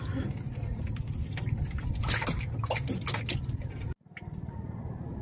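Small wet splashes and drips in the shallow water in the bottom of a fishing boat where live eels and fish lie, with scattered light knocks against the wooden hull, over a steady low rumble. The sound cuts out briefly about three and a half seconds in.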